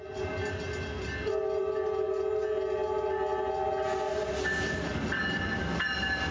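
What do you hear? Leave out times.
Amtrak P42DC diesel locomotive sounding its multi-note air horn in a series of separate blasts as it approaches.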